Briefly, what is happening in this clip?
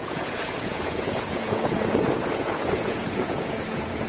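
Storm wind and rough, whitecapped waves washing around moored boats and the shore: a steady, noisy rush.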